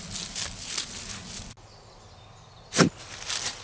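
A low steady hum at first, then a dog digging in dry leaves and soil: scratching of its paws, one sharp, loud scrape about three seconds in.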